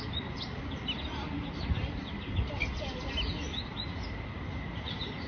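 Scattered short, high chirps from birds over a steady low rumble, with two soft knocks about one and a half and two and a half seconds in.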